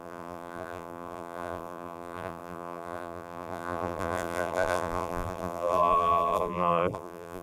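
Mountain e-bike climbing a steep gravel track: a steady rush of wind and tyre noise with small crunches and ticks from the gravel. About five and a half seconds in, a person's drawn-out voiced sound lasts about a second, wavering and falling at the end.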